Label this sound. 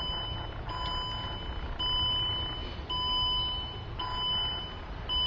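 car chime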